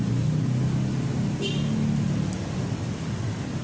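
Road traffic beside the stall: a steady low rumble of passing vehicle engines and tyres. A brief high-pitched tone cuts through about one and a half seconds in.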